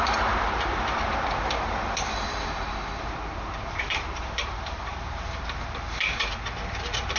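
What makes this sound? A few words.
exhaust pipe fitting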